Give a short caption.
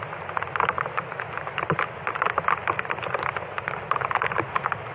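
Light desert rain: scattered raindrops pattering as irregular, faint ticks.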